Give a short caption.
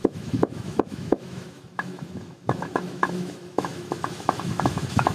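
Wooden pestle knocking inside a mortar carved from bamboo root.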